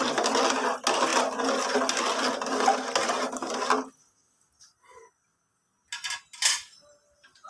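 Metal ladle stirring soup in a large aluminium pot, scraping and clinking against the pot. The stirring stops suddenly about three and a half seconds in, leaving only a few faint clicks.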